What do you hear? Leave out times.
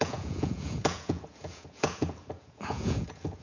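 Cannondale Lefty fork being handled to empty out its cleaning solution into a basin: repeated clicks and knocks from the fork's parts, with short bursts of rushing noise as the liquid pours out.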